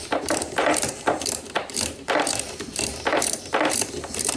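Clear plastic air tubing being pushed and twisted onto the metal fittings of a model compressed-air engine: an irregular run of sharp clicks and creaks, about three a second.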